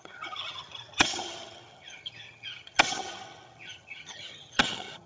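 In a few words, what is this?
axe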